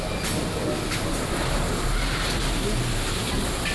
Ln., Sec., Wenhua Rd. - Walking through the traditional market
Walking through the traditional market
Binaural recordings, Sony PCM D50